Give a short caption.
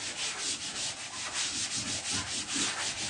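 A cloth wiping chalk off a blackboard.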